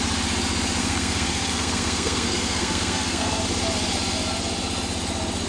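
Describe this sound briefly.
Large bandsaw resaw running steadily, its motor humming, while teak boards are fed through and cut.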